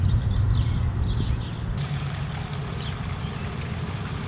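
Liquid poured from a bottle through a plastic funnel into a motorcycle's tank: a steady, quiet trickle that starts about two seconds in, after a low rumble fades out.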